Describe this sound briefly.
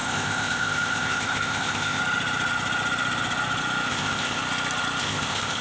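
Small engine running steadily at an even idle.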